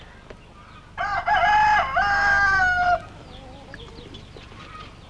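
A rooster crows once, a single call of about two seconds that starts about a second in, wavering at first and then held on a steady pitch.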